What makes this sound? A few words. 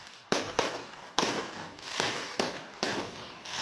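fireworks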